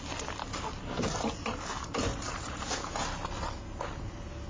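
Scattered knocks and clicks, the loudest about two seconds in, as a plastic pool skimmer body is handled and fitted against a fiberglass pool wall.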